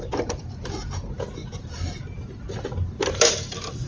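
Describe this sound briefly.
Toy garbage trucks being handled: irregular plastic clicks, knocks and rattles.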